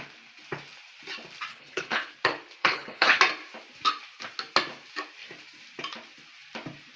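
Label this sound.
frying food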